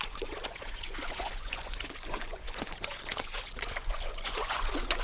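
A hooked trout splashing at the water's surface as it is reeled in close: a dense, continuous run of small splashes.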